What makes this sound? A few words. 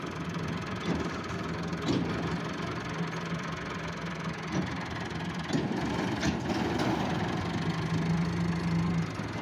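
tractor engine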